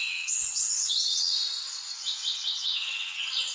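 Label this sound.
songbird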